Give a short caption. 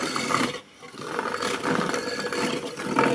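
Electric ice shaver running, its blade grinding a frozen block of chocolate ice-cream mix into shavings over the steady hum of its motor.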